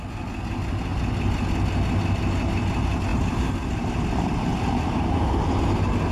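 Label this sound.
bus engine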